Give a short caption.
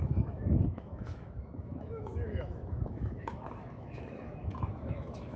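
Sharp pops of pickleball paddles striking the hard plastic ball, coming irregularly through a rally, over a background of distant voices.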